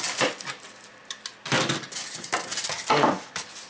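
Foil-faced foam insulation board being snapped along a scored line and its foil facing cut through with a utility knife: several short, noisy scrapes.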